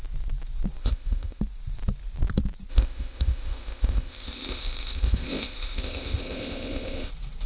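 KTM dirt bike engine running at low revs with a low throb while the bike picks its way down a rocky trail, with frequent knocks and clatter from the wheels and suspension over stones. About halfway through, a louder rushing hiss joins for some three seconds.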